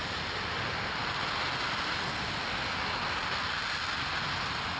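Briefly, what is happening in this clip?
Aerojet Rocketdyne RS-25 liquid-hydrogen/liquid-oxygen rocket engine firing steadily at full power during a mainstage hot-fire test.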